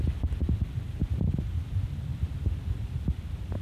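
Irregular low thumps and rumble of handling noise on a handheld phone's microphone as the phone is carried and swung around.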